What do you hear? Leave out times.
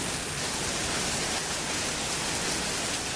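Steady rain falling on a lawn and wet brick paving at the tail end of a hailstorm, with a few sharper ticks of drops striking near by.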